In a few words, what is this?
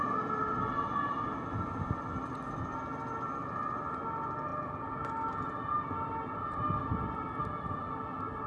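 police siren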